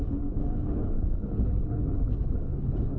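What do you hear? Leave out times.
Nissan Skyline GTS-t's RB20 turbocharged straight-six, heard from inside the cabin, running hard under load. Its note climbs several times and drops back as the car accelerates through the gears, over heavy road and tyre noise, with a few light clicks.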